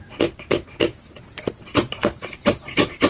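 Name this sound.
clicking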